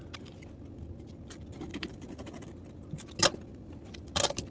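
Scissors cutting mesh screen: faint snips and rustles, with two louder cuts near the end.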